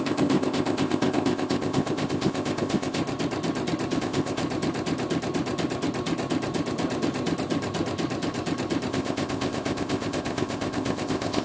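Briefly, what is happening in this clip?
CNY portable embroidery machine stitching, its needle clattering in a fast, steady rhythm as it runs a test embroidery design after repair.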